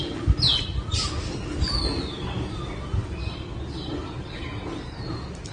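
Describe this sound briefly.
A small bird chirping: a run of short, high, falling chirps.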